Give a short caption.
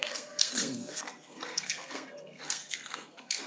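Close-miked wet chewing and lip-smacking of two people eating grilled chicken inasal with their hands: a dense stream of small smacks, clicks and squelches.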